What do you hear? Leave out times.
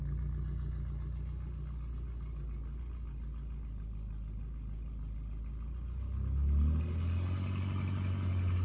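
BMW M5 F90's twin-turbo V8 cold-starting.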